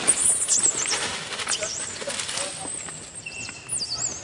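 Leaves brushing and footsteps through undergrowth, fading after the first second or so, with faint high chirping calls that glide up and down.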